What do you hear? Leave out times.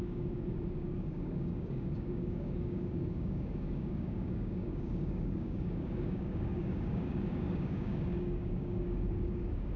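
Touchless automatic car wash machinery heard from inside the truck's closed cab: a loud, steady rumble with a constant hum.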